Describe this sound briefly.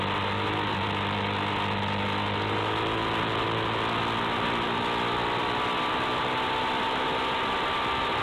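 A vehicle's engine running while driving along a gravel road, under a loud steady hiss of tyres on gravel and wind.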